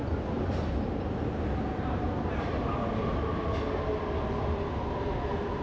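Beijing subway train pulling into the platform: a steady low rumble, with several whining tones coming in about halfway.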